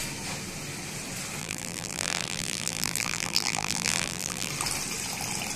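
Water poured in a steady stream from a plastic bottle into a wok-style pan of frying pork curry, added so the pork can boil covered.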